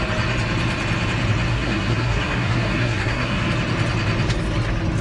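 John Deere 7530 tractor's diesel engine running steadily while driving, heard inside the cab as a low, even hum.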